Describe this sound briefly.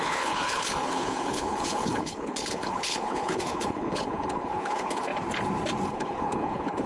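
Vehicle engine running, heard from inside the cab: a steady hum with many scattered sharp clicks and ticks.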